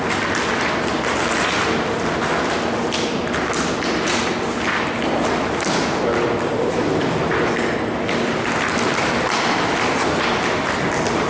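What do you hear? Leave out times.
Irregular light taps, knocks and paper handling at tables in a quiet room.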